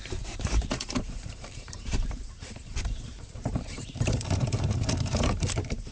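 Socket wrench on a long extension with a T55 Torx socket unscrewing a seat-mounting bolt from a truck's floor pan, the unrusted bolt turning out freely: irregular metallic clicks and rattles over a low rumble.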